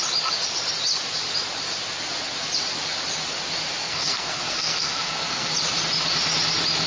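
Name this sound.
insects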